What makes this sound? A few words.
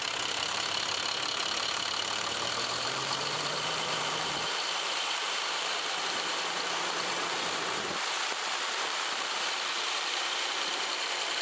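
diesel engine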